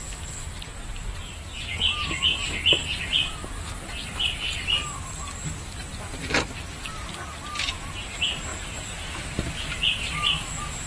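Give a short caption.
Birds calling in the background.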